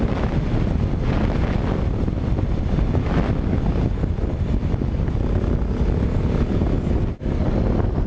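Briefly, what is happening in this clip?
KTM 690 single-cylinder dual-sport motorcycle riding on a dirt track, engine running with shifting pitch under heavy wind noise from the helmet camera, with brief cuts between clips.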